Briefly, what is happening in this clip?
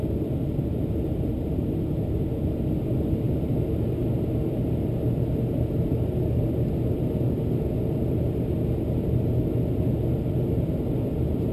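Boeing 747-400's General Electric CF6-80C2 turbofans running at taxi power, heard from inside the cabin as a steady low drone with a faint hum through it.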